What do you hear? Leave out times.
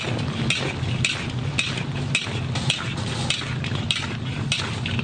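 Metal utensils clinking and scraping against steel trays and a wok as sauced fried chicken is handled, over a steady low hum.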